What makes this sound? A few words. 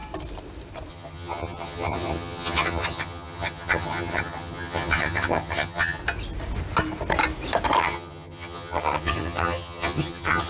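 screwdriver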